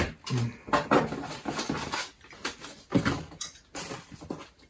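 Plastic wrapping and paper rustling and crinkling in irregular bursts as hands rummage through a cardboard box.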